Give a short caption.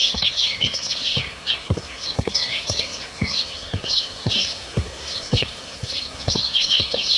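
Small birds chirping and twittering.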